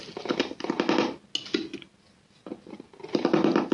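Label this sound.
plastic bottle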